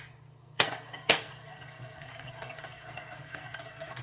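Two sharp clanks against a metal saucepan about half a second apart, then a wire whisk stirring thin cream sauce in the saucepan: a quick, steady scraping and ticking of the wires against the pan.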